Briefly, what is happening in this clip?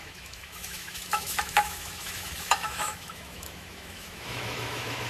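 A few metal clinks and knocks.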